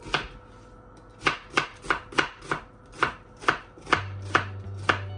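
Kitchen knife slicing a red onion on a plastic cutting board: one cut, a pause of about a second, then a run of about ten quick cuts, roughly three a second, each a sharp knock of the blade on the board.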